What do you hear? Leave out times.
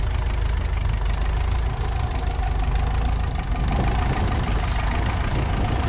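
Ferguson TEF20's 2.1-litre four-cylinder diesel engine running steadily under load, pulling a two-furrow mounted plough through the soil.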